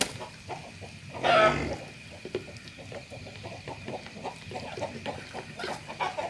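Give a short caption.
Chickens clucking.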